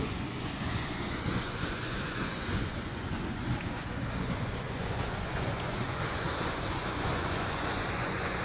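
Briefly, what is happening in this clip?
Steady rush of a tall waterfall in heavy monsoon flow.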